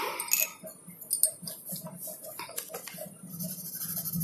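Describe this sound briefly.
Graphite pencil shading on paper: a steady scratchy hiss of quick back-and-forth strokes, easing off briefly now and then.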